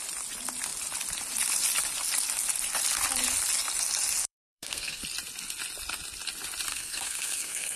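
Small whole fish frying in hot oil in a pan over a wood fire: a steady sizzle with many small crackles and spits, and the scrape of a fork and spatula as the fish are turned. The sound cuts out for a moment about halfway through.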